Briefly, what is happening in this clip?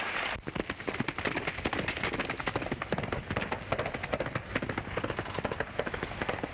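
Hoofbeats of galloping horses and a runaway stagecoach.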